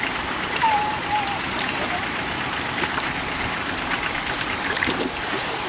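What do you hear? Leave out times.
Loch water lapping and trickling against a dock, a steady wash.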